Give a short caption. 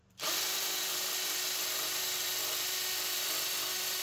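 Milwaukee M12 Fuel 2504 cordless hammer drill in hammer mode boring a 3/8-inch hole into a concrete block.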